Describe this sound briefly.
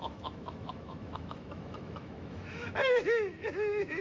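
People laughing.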